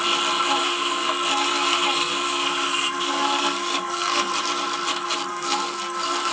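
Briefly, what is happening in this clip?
Electric wood lathe motor running steadily while a turning tool cuts the inside of a spinning wooden bowl: a continuous scraping rasp with frequent irregular ticks and knocks.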